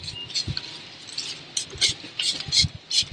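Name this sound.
spray bottle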